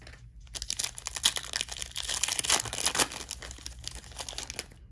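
A trading card pack's wrapper being torn open and crinkled: a dense crackling rustle, loudest for about two seconds in the middle, then dying down to lighter rustles.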